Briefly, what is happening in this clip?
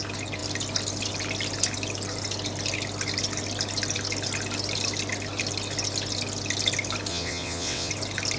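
Water trickling and dripping steadily over a low, steady hum, typical of an aquarium filter's outflow and pump.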